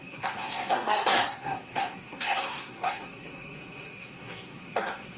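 A metal utensil scraping and clanking against a pan on the stove while fried rice is stir-fried. It comes in bursts: a long run of clatter about half a second in, then shorter ones near two and a half, three and five seconds, over a steady background hum.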